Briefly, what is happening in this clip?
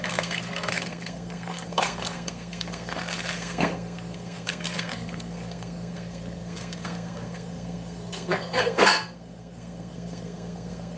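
Cooking utensils knocking and scraping against a metal pot as noodles are stirred and turned in water on a gas stove, with scattered sharp clatters over a steady low hum.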